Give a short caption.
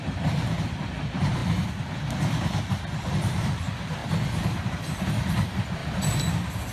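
A coal train rolling past close by, its coal cars passing one after another with a steady low rumble and rattle of wheels on the rail.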